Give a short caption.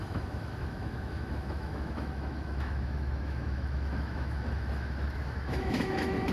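Kangra Valley narrow-gauge toy train running, heard from inside a carriage, with the wheels clattering over the rail joints and a low rumble.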